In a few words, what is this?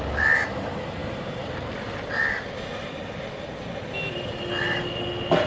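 metal pots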